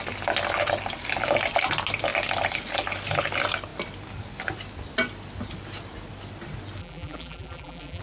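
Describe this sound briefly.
Wire whisk stirring flour and water into a thin rice-flour batter in a bowl while water is poured in slowly from a measuring jug. Faint, coming and going in bouts, with scattered small clicks.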